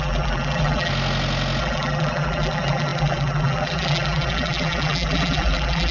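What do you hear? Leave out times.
2003 Taishan TS354C tractor's four-cylinder Yangdong diesel engine idling steadily.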